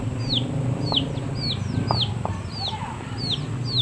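A bird repeating short, high peeps, each falling in pitch, about two a second.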